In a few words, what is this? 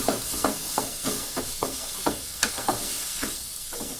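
stir-frying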